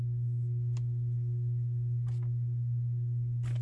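Ceiling fan running with a steady low hum.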